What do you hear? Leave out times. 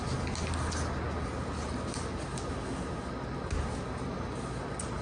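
A sheet of paper being folded by hand into a paper airplane, creases pressed flat against the tabletop.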